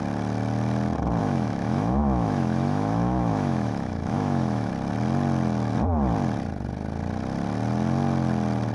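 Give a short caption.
B2 Audio ISv3 10-inch car subwoofer playing free air, out of any enclosure: loud, deep bass tones with many overtones that slide down and up in pitch again and again.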